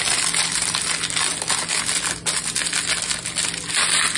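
Crinkling and rustling of thin phyllo pastry sheets and their plastic wrapping being handled, with a louder crinkle near the end.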